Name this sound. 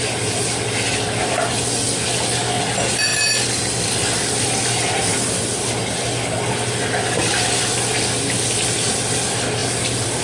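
water tap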